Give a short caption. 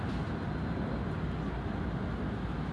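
Steady running noise of a JR West 223 series electric train at speed, heard inside the front motor car: the rumble of wheels on rail and the traction equipment underneath.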